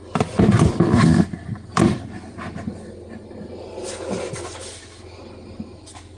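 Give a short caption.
Handling sounds as a cased phone is set onto a plastic wireless charging stand.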